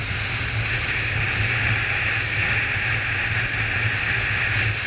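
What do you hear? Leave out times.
Kawasaki ZZR 1400 inline-four running at a steady cruise, heard under a constant rush of riding wind over the camera's microphone, with no revving or gear changes.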